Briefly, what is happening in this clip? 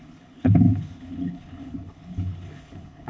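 Small sailboat under sail: water rushing along the hull.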